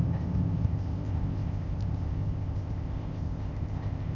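Steady low drone of a diesel truck's engine and tyre noise, heard from inside the cab while driving.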